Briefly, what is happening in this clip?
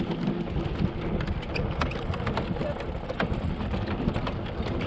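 Bicycle riding along the rail trail onto a wooden trestle deck: a steady rushing noise.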